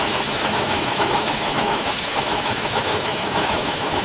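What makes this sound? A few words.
steam locomotive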